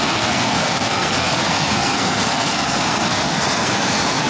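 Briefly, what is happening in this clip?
Steady outdoor rushing noise with no change in level.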